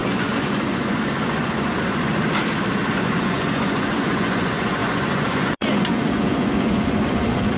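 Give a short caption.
Steady machinery drone with a low hum.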